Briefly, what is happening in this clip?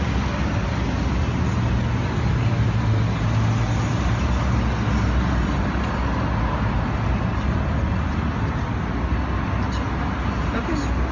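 Steady low rumble of a car engine running at idle.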